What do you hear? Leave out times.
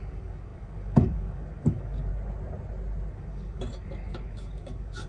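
Handling noises on a wooden table: a few light clicks.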